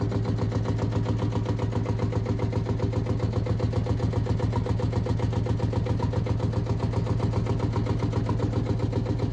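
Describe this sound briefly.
1946 Series One Field Marshall tractor's single-cylinder two-stroke diesel engine idling with a steady, even beat of firing pulses.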